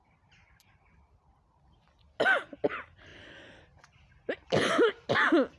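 A person coughing: a pair of coughs about two seconds in, a breath, then a run of four or five harder coughs near the end.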